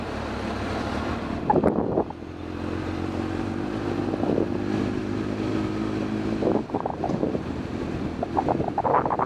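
Motorcycle engine running while riding, with wind rushing over the microphone. The engine note holds steady for several seconds in the middle. There is a sharp thump about two seconds in, and gusty rumbling near the end.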